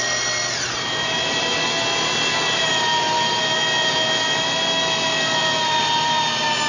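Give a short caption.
Corded electric drill boring into a steel truck frame rail.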